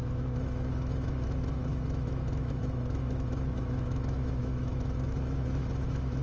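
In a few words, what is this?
snowmobile engine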